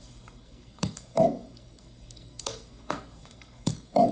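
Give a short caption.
A red-lidded plastic candy container being handled close up, giving about a dozen sharp plastic clicks and knocks in irregular pairs and threes.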